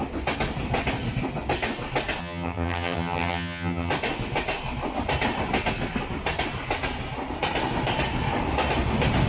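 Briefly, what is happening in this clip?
Passenger train running at speed, heard from on board: a steady rumble with the repeated clickety-clack of the wheels over the rail joints.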